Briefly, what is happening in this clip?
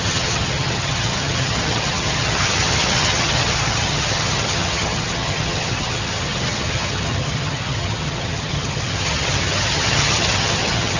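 Steady hiss with a low rumble beneath it, swelling slightly now and then, with no separate events.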